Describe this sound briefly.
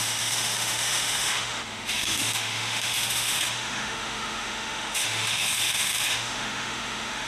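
Stick welding with 3/32 E6010 rod.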